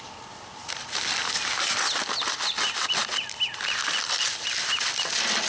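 A utility knife slits open a heavy multi-wall paper bag of concrete mix, starting about a second in. The stiff paper crackles and rustles, with many small crinkles and scrapes as the bag is cut and worked open.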